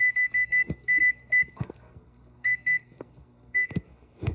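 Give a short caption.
Whirlpool oven's touchpad control panel beeping with each key press as the arrow keys are pressed: short high beeps, some single and some in quick runs of five to seven.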